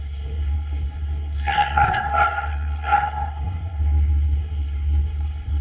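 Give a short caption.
1920s Paillard 78 RPM record player running with a steady low hum as its tonearm is swung over the spinning record.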